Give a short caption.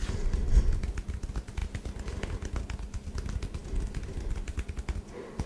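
Fingertips scratching and rubbing over short buzz-cut hair close to the microphone.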